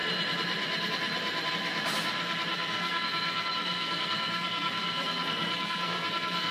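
Metal lathe running steadily while the tool takes a rough cut on a spinning round sample held in the three-jaw chuck. It gives an even, constant machine whine of several pitches over a hum, with one faint tick about two seconds in.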